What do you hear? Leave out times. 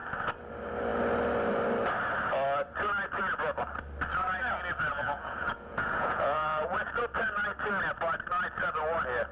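Old 1970s fire-department two-way radio traffic: thin, narrow-band, hard-to-make-out voices over the channel.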